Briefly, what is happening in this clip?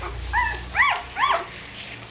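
Newborn border collie puppies squeaking and whimpering.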